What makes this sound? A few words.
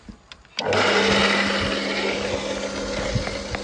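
water pump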